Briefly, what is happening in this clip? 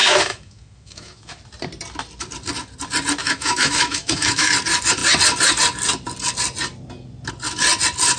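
Hacksaw cutting through the sheet-metal wall of a cement-filled tin paint can, in runs of quick back-and-forth strokes, with short louder scrapes of metal and cement earlier on.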